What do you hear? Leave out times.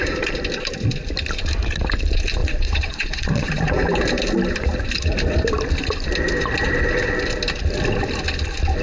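Water sloshing and gurgling steadily, with scattered small splashes and knocks.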